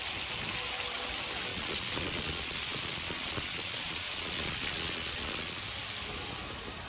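Steady, dense din of a large outdoor crowd, with no single voice standing out.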